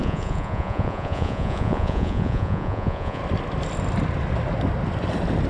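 Wind buffeting the microphone with a steady low rumble, over water washing against shoreline rocks.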